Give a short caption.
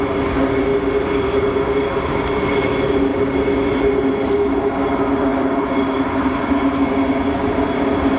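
F-15E Strike Eagle's twin turbofan engines at taxi power.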